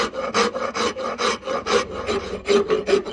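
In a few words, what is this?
hand file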